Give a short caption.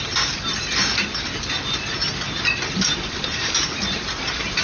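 Manure spreader running: a steady mechanical clatter made of many small clicks and rattles.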